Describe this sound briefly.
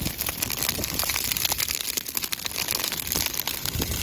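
Dry prairie grass crackling and popping as a low line of flames burns through it, a dense steady patter of small snaps.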